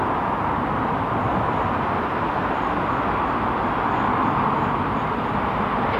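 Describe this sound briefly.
Steady rushing noise of a train, with no clear beat.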